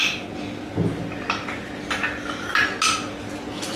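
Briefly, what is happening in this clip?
Steel spoon and steel saucepan clinking and scraping as cornflour is stirred into milk heating in the pan: a string of irregular light clinks.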